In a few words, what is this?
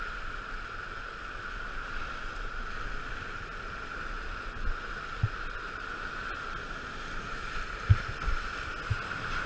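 river rapids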